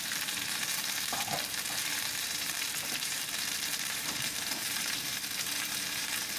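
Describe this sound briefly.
Hot oil sizzling steadily in a frying pan as a tempering of mustard seeds, cumin, chana dal, dried red and green chillies, ginger and garlic fries, a constant hiss with fine crackling.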